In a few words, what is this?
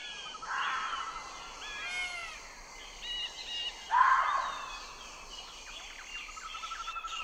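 fox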